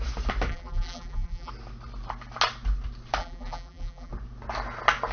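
Scattered light clicks and taps of small craft items and gloved hands being handled, with a faint steady hum underneath.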